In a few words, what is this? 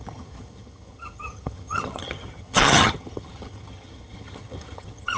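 dog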